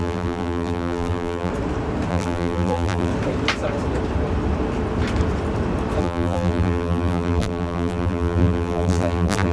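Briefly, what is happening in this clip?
Running noise heard from inside a Hayabusa Shinkansen train moving slowly through a station: a steady low rumble.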